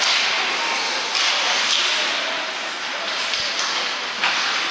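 Ice hockey skates scraping the rink ice in repeated hissing bursts, with a single knock of a stick or puck about three and a half seconds in.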